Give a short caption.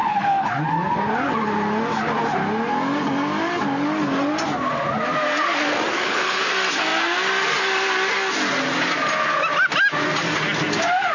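Drift car being driven hard, heard from inside the cabin: the engine revs up and drops back again and again as it is worked through the slides, with tyres squealing and skidding.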